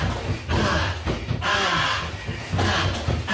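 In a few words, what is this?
punch bag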